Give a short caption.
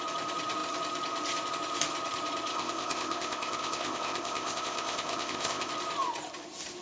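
CNY E960 computerised sewing and embroidery machine running steadily, stitching a programmed pattern on felt with an even motor whine.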